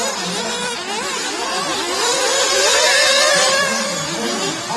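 1/8-scale nitro RC buggy engines buzzing, the pitch rising and falling constantly as they rev up on the straights and back off into the corners.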